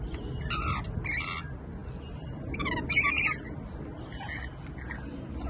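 Rainbow lorikeets giving short, harsh screeching calls, a few in quick succession, loudest about two and a half seconds in and fainter near the end.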